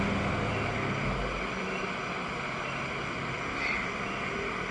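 Steady background hiss heard through a phone's live-stream audio, with a low hum that fades about one and a half seconds in.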